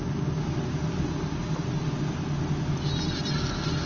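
Steady low electric motor hum with a faint buzz, with no change in pitch or level.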